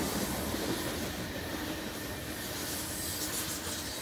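Real BNSF unit coal train rolling past: a steady noise of steel wheels on rail, with a faint steady tone over it.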